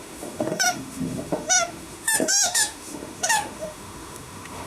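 A beagle chewing a squeaky toy, which squeaks about five times in short wavering bursts, the middle ones coming in quick succession.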